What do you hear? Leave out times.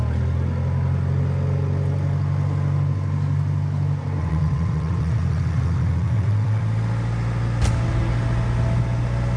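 Tour boat's engine running steadily at cruising speed, a loud low drone heard from on board.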